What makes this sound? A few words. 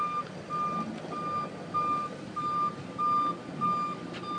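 backup alarm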